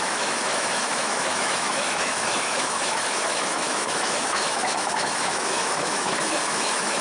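Bassett-Lowke Class 30 Atlantic 15-inch gauge miniature steam locomotive running, with a steady hiss of steam and light clicking of wheels on the track.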